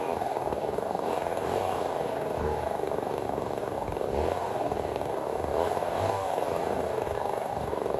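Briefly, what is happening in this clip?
Homelite XL-12 two-stroke chainsaw engine running after its rebuild.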